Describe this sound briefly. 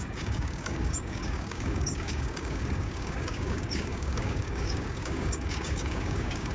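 A bicycle riding along a paved street, heard from a camera on its handlebars: a steady low wind rumble on the microphone and tyre noise, with scattered short clicks and knocks.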